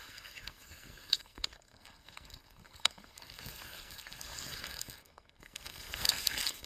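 Outdoor ambience: a soft, even hiss that swells twice, with a few sharp clicks, most of them close together near the end.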